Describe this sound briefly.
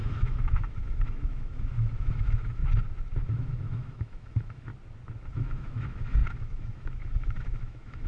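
Mountain bike rolling over rough trail: wind rushing over the microphone as a low rumble, a steady whir, and scattered knocks and rattles from bumps.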